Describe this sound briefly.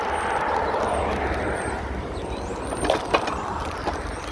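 Riding noise picked up by a camera mounted on an e-bike.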